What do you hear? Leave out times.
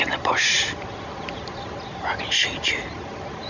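A man whispering a few short, hushed phrases, with pauses between them.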